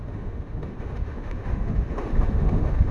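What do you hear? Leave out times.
Wind buffeting an action camera's microphone while riding a mountain bike on a dirt trail, with rattling and knocks from the bike jolting over rough, stony ground.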